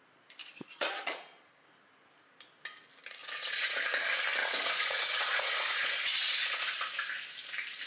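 A spoon clicks against an aluminium pressure cooker about half a second in. From about two and a half seconds in, bay leaf, cumin and dried red chillies sizzle loudly in hot mustard oil as they are stirred. This is the phoran (tempering) stage, and the sizzle eases off near the end.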